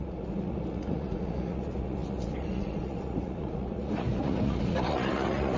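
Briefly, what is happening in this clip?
A car engine running at low idle while the car rolls into an automatic wash bay.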